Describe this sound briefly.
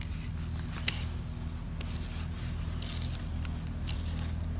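Fillet knife cutting down the side of a rock bass through its tough scaled skin and flesh, with scattered crunching clicks as the blade works through.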